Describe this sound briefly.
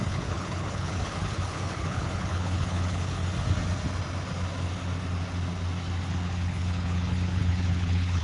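Crawler rice combine harvester's diesel engine running steadily while harvesting, a constant low drone.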